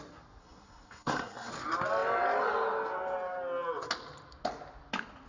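Skateboard wheels and deck knocking on concrete as a trick is tried and the board gets away from the rider, several sharp clacks in all. Midway, a long drawn-out call of about two seconds, falling in pitch at the end, is louder than the board.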